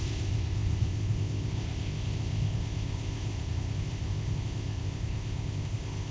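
Mopar engine idling steadily at about 760 RPM, its initial ignition timing set at about 10 degrees.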